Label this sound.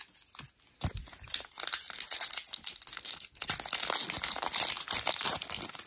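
card pack wrapper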